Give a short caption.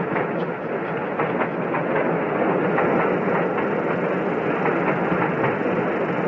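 Passenger train running along the rails: a steady rumble with a rapid clickety-clack of wheels over the rail joints.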